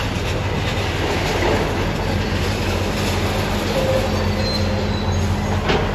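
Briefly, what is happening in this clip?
Steady low mechanical rumble.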